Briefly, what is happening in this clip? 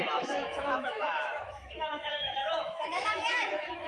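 Many overlapping, indistinct voices of a crowd chattering in a large hall.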